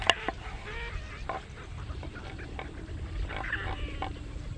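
Birds calling in short, pitch-bending notes, over a steady low rumble of wind. A sharp click comes just under half a second in, the loudest sound here, with a few fainter clicks later.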